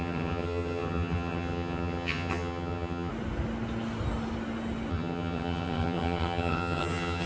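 R160 subway train at the platform: its sliding doors shut with a clunk about two seconds in, then the train starts to pull out. Its traction motors whine in a few steady tones that step upward in pitch, and the low rumble of the train grows louder near the end.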